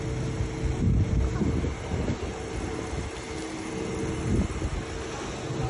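Gusts of wind buffeting the phone's microphone ahead of an approaching rainstorm, strongest a little over half a second in, over a steady low hum and hiss of the street.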